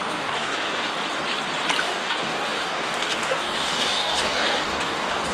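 River current flowing steadily around a wader's legs, with a few light splashes as hands move in the shallow water.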